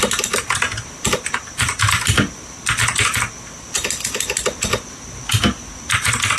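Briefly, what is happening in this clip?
Typing on a compact backlit keyboard: quick runs of key clicks in short bursts.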